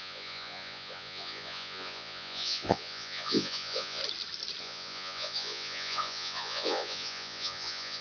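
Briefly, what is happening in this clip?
Shallow river water running over a rocky bed, with small splashes and dribbles as feet are scrubbed with a stone in the water.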